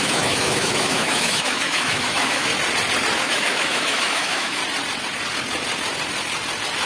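Water from a hose splashing onto a soaked rug. It cuts off suddenly about one and a half seconds in, and then comes a steady, quieter wet scrubbing as a long-handled brush works the sodden carpet.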